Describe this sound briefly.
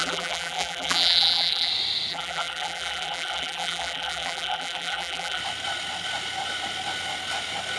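Battery-powered Trackmaster toy train motors whirring steadily as the engines run on plastic track.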